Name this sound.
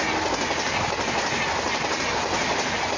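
passenger train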